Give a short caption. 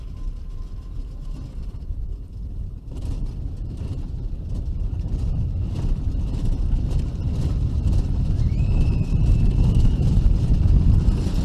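Bobsled roller coaster car running down its open trough, heard from a camera riding on it.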